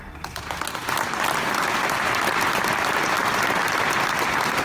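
Audience applause, building over the first second from scattered claps into a steady round of clapping, with single claps close by standing out.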